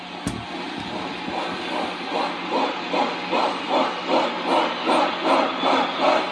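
Crowd chanting a name on a vinyl record in a steady rhythm, about two to three chants a second, growing louder, heard through the room. A single click about half a second in.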